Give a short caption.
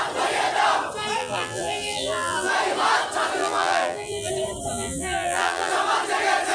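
A large crowd of protesting students chanting slogans together.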